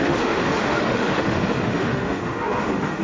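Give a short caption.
Empty VHAF grain hopper wagons rolling past, steel wheels clacking over the rail joints.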